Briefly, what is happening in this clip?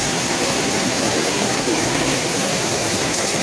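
Shallow rocky river flowing over stones: a steady rushing noise that stays even throughout.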